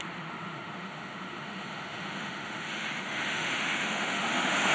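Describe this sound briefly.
A vehicle driving past on a snow-covered highway.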